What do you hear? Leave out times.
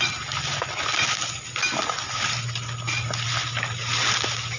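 Dry brush and stalks rustling, crackling and snapping in irregular bursts as people push through dense undergrowth on foot.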